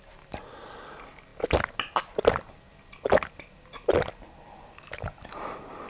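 Someone drinking iced orange juice from a glass, with a series of about five loud gulps a little under a second apart.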